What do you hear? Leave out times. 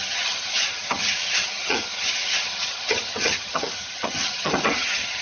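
Diced bacon and onions frying in clarified butter in a stainless steel pot: a steady sizzle.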